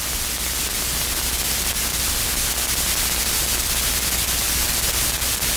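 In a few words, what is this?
static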